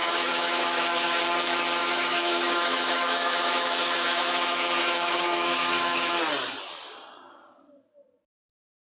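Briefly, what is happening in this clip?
1000KV brushless motor spinning a 10-inch propeller under radio throttle control.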